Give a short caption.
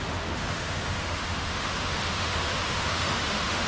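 Small sea waves breaking and washing up a sandy shore.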